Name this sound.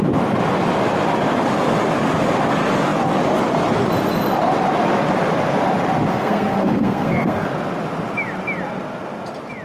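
traffic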